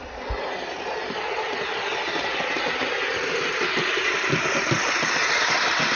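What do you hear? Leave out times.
Viessmann H0-scale motorised low-side wagon running along model railway track, a steady mechanical rattling run.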